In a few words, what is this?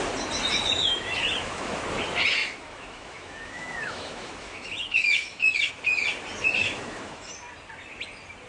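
ocean waves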